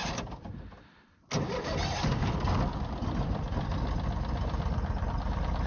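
An engine starts up about one and a half seconds in, after a short lull, and settles into a steady idle.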